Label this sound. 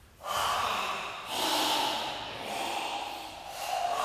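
breathing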